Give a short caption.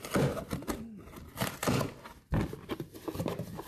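Cardboard shipping box being opened by hand: flaps pulled back and rubbed, giving irregular scrapes, rustles and sharp crackles.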